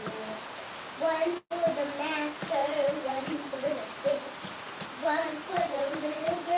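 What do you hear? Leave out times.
A woman singing a tune softly to herself, in long held notes that glide from pitch to pitch.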